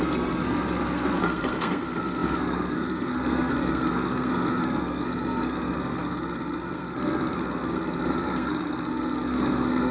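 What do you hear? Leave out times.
Caterpillar E120B hydraulic excavator's diesel engine running steadily while it digs.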